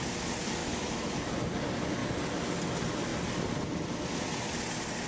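Steady rush of air and machine noise from a running 3-ton Ruud air-conditioning condenser, its fan pushing air through an evaporator coil mounted on top.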